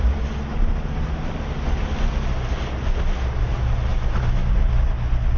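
Twin outboard engines of a towboat running under throttle while towing a yacht, a steady low hum that gets louder about a second in as the throttle is opened. Rushing water and wind are heard over it.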